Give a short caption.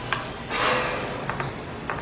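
Light clicks and taps of hands setting slices of set jelly into a glass baking dish and pressing them down against the glass.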